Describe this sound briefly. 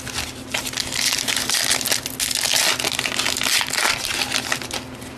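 Foil wrapper of a 2015 Panini Contenders trading-card pack being torn open and crinkled by hand.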